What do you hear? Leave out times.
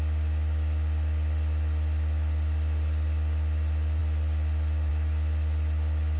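Vibration shaker driving the silicone-oil bath of a walking-droplet experiment, giving a steady low hum with fainter higher overtones.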